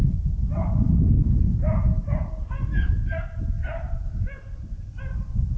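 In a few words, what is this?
beagle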